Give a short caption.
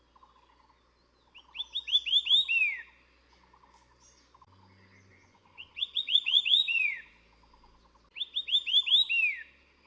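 White-eared Sibia singing.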